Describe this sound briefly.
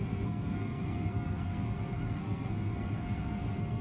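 Cabin noise of a Boeing 777-300ER's GE90 engines at takeoff thrust, heard from a window seat beside the engine.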